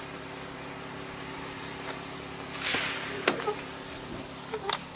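A car engine idling steadily beside the roadside, with a brief rustle about three seconds in and two sharp clicks, one a little after that and one near the end.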